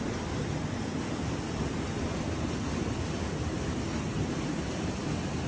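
Steady rushing of water from a waterfall still flowing beneath its ice and pouring into the pool below.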